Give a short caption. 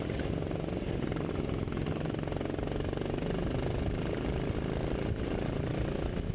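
Go-kart engine running hard at speed, heard from onboard under a steady rush of wind noise.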